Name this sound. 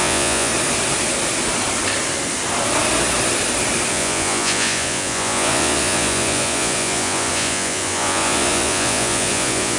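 rowing machine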